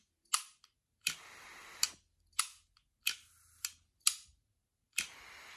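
XIFEI quad-jet butane torch lighter being lit and shut off repeatedly. Each time the rocker arm snaps the cap open with a sharp click and the jets light and hiss steadily for half a second to a second, then the cap snaps shut with another click. This happens about four times, and the ignition catches every time.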